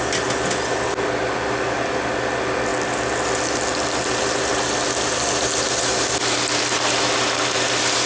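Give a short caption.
Hot oil sizzling as udon-dough donuts deep-fry, over a steady hum.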